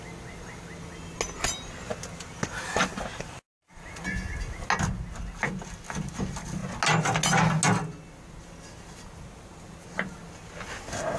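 Metal parts clinking and knocking as a propeller shaft is handled and its flange offered up to the handbrake drum on the transmission output: scattered sharp knocks, with a louder cluster about seven and a half seconds in.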